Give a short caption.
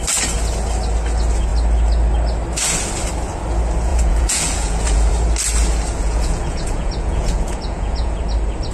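Machete chopping through brush and branches.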